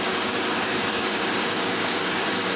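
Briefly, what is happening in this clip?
Portable sawmill's engine running steadily under load as the saw head cuts through a log, throwing sawdust.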